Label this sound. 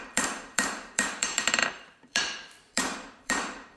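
hammer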